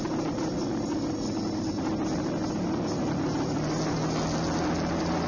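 Motorcycle engine running at a steady cruising pace, heard loud and close from a camera mounted on the bike, with rushing noise over it.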